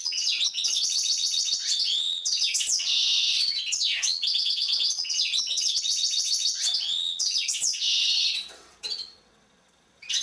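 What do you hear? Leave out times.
European goldfinch singing.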